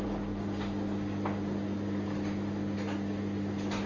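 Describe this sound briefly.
Samsung Eco Bubble front-loading washing machine in its wash cycle: the drum turning with a steady hum while the laundry tumbles inside, giving scattered soft knocks and clicks.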